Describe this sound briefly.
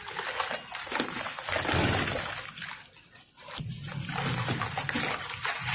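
Dry sand-cement lumps crumbling in bare hands, the gritty powder sifting down into a plastic tub: a steady grainy hiss full of small crackles.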